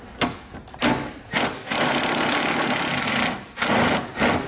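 Power tool spinning a 10 mm socket on an extension, running steadily for about a second and a half in the middle to back out a body bolt. Sharp clicks of the socket and tool come before and after.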